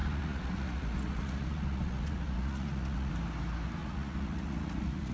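A steady low mechanical hum and rumble, unchanging throughout.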